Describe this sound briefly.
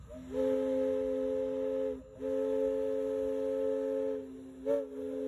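Whistle of a small steam locomotive sounding several notes at once, in four blasts: long, long, short, long. This is the pattern of a grade-crossing whistle signal.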